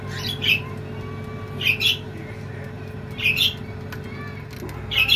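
Kumtel countertop electric oven running with a steady hum from its rotisserie motor and fan. Over it come short, high squeaky chirps about every second and a half.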